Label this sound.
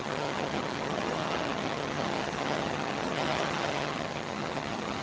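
rain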